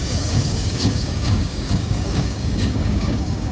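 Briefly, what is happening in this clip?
Steam locomotive moving slowly under steam.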